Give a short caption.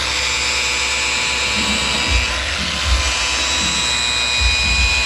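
Handheld electric power sander with a round pad running against an aluminium truck fuel tank, sanding it in preparation for polishing. A steady motor whine over the rasp of the pad.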